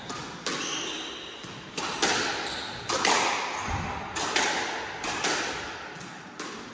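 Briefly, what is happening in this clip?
A squash rally.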